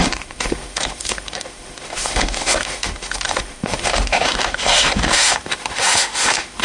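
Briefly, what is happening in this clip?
A paperboard card-game box being torn open by hand: irregular ripping and rustling of card.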